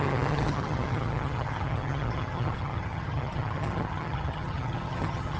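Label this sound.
car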